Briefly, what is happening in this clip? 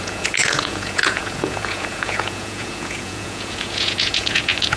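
A cat crunching dry kibble: irregular crisp crunches with pauses between them, now single, now in quick clusters of several bites.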